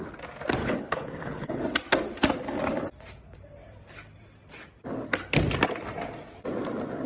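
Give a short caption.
Skateboard on Spitfire wheels and Independent trucks rolling over rough pavement and concrete, with many sharp clacks of tail pops, landings and the board hitting ledges and the ground.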